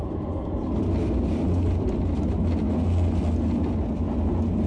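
Modern electric tram running along its street track, heard from inside the passenger car: a steady low rumble of motors and wheels on rail.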